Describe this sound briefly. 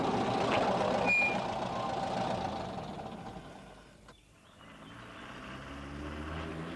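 Vintage open two-seater car's engine.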